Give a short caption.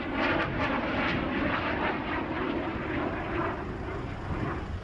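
Eurofighter Typhoon's twin EJ200 turbofan jet engines during a low inverted flypast. The jet noise builds to its loudest.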